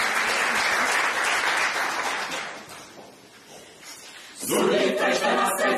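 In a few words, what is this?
applause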